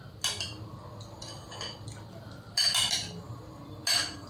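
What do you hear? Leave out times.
A metal spoon clinking against a glass serving bowl as mutton curry is spooned out onto rice: several sharp, separate clinks spread over the stretch, with quieter handling sounds between them.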